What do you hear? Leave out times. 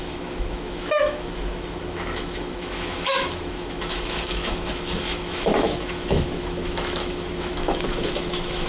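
A plush squeaky cow toy squeaked by a wirehaired dachshund's chewing.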